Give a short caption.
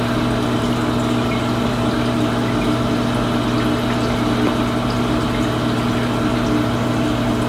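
Saltwater reef aquarium system running: a steady sound of moving water from the overflow and sump, with a low steady hum from the pumps.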